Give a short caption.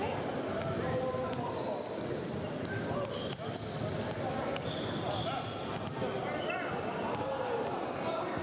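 Several basketballs bouncing on a hardwood gym floor during a shootaround, with voices talking and calling out in a large, echoing gym.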